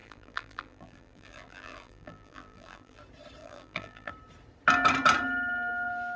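Wooden spoon scraping minced garlic out of a small glass bowl and pushing it around a pot, with soft scrapes and light clicks. About four and a half seconds in, a few sharp taps of the spoon set off a ringing tone that slowly fades.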